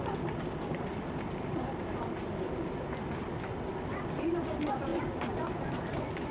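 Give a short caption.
Outdoor street ambience: faint distant voices and a few bird chirps over a steady background noise, with no loud event.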